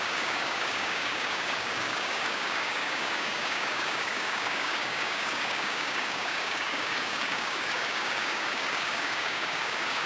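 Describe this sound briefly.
Shallow stream running and trickling over small rocks and riffles, a steady rush of water.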